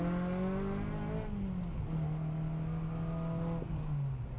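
2008 Honda Civic Si's 2.0-litre four-cylinder, fitted with 2008 Acura TSX camshafts and a catless header, accelerating, heard from inside the cabin. The engine note rises, drops at a gear change about one and a half seconds in, holds steady, then falls again a little after four seconds.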